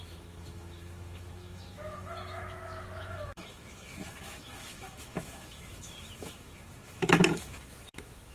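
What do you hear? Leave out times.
Farmyard chickens.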